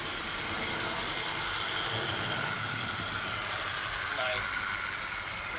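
An OO gauge model locomotive running around the track: a steady electric-motor whine over the rumble of its wheels on the rails, loud for its size.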